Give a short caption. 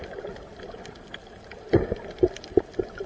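Underwater sound through a submerged camera.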